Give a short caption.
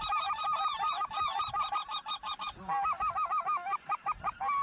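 Rapid, high goose calling.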